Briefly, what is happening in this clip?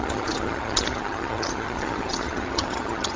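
Close-up hand-eating sounds of rice and egg curry: chewing and many small wet clicks, with fingers squishing and mixing the rice, over a steady background hiss.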